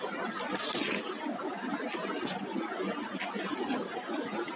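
A few short rustles and clicks, the loudest about half a second in, over a faint steady room hiss.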